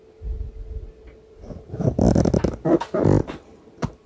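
Handling noise from the recording phone being picked up and repositioned: a soft bump, then a couple of seconds of rubbing and scraping against the microphone.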